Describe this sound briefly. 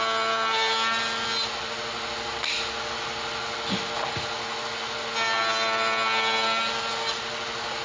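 Table-mounted router, slowed to about 12,000–13,000 RPM, running steadily with a cope cutter as boards are fed end grain first: three louder stretches of cutting noise as the wood passes the bit.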